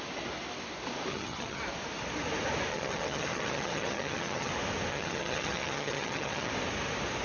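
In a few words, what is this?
rushing water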